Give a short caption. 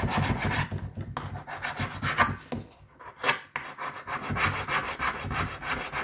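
A flat blade scraping along a metal tube from an old blowtorch in quick, repeated strokes, taking off old coating and residue. There are brief pauses between strokes and a few sharp clicks.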